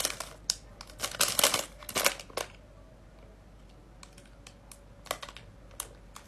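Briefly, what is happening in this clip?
A Twix bar's plastic wrapper crinkling as it is handled and unwrapped.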